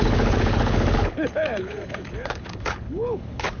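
Submachine gun firing one long automatic burst of a little over a second, followed by men's shouts and a few sharp cracks.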